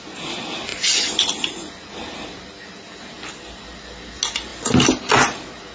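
Handling noise of objects being moved by hand: faint rustling with a few small clicks, then two louder brief scraping knocks about four and a half seconds in, half a second apart.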